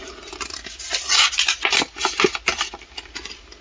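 Bubble wrap crackling and crinkling as it is handled and unwrapped. A cluster of sharp crackles and clicks falls in the middle, with faint rustling around it.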